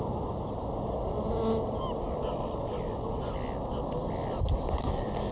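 Flying insects buzzing faintly in the open air, with a few sharp clicks near the end.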